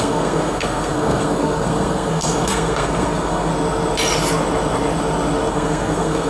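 Metal spoon clinking and scraping against a metal bowl as it stirs cereal in milk. There are a few light clicks in the first three seconds and a short scrape about four seconds in, over a steady low hum.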